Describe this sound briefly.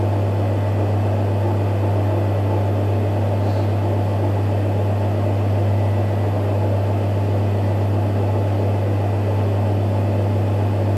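Electrolux EWF 16589 W front-loading washing machine spinning fast.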